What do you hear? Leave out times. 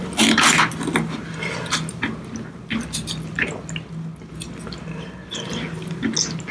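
Kitchen knife cutting through a raw chicken breast on a plastic cutting board: scattered crunches as the blade goes through the joint, with soft wet squishing of the meat.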